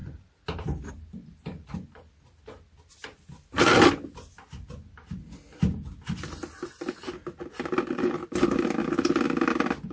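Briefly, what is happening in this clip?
Clicks, knocks and scraping of a plastic water filter cap being unscrewed and pulled from a tankless water heater's cold-water inlet.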